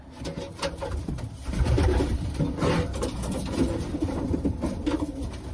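Racing pigeons cooing softly in their loft, with a few low bumps of handling in between.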